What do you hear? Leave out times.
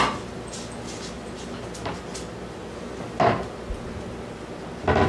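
Dishes and cutlery being handled on a kitchen counter.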